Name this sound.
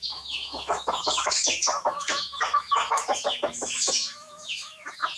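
chicken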